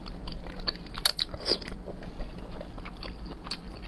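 Close-up mouth sounds of a person biting and chewing soft, sauce-coated braised pork belly, with many irregular sharp clicks.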